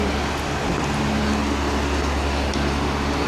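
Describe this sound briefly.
Steady low mechanical hum of a running gondola lift's station machinery, with a few light ticks over it.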